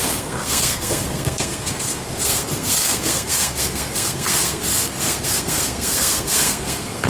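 Fine-tip drawing pen scratching faintly across sketchbook paper in a series of short, quick strokes. There is a sharp tick about a second in and a louder knock near the end.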